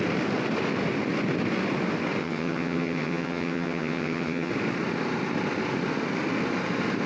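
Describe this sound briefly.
Voge DS 900 X motorcycle cruising steadily at about 85 km/h, heard from the rider's position: an even rush of wind and road noise blended with its BMW-derived parallel-twin engine.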